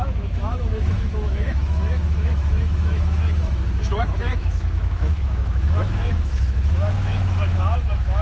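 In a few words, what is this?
ATV engine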